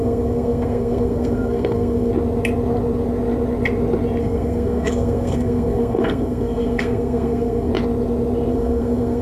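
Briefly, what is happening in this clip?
Close-miked eating sounds: chewing with scattered short clicks and smacks from the mouth and fingers. A steady low hum runs underneath and is the loudest constant sound.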